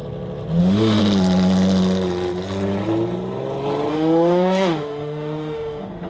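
Ferrari FXX K Evo's 6.3-litre V12 running low, then revving up sharply about half a second in as the car pulls away. Its pitch climbs steadily before dropping sharply about four and a half seconds in, then runs lower and fades as the car moves off.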